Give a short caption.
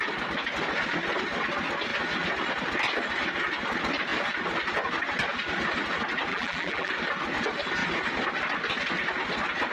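An engine running steadily: a constant, even din with a gritty rattle and scattered faint clicks.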